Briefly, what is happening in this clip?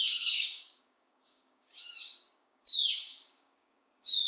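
A bird calling over and over in the tropical forest.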